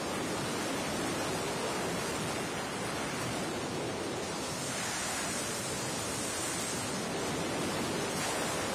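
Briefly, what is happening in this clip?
Strong wind rushing steadily over the microphone, with slight surges and no let-up.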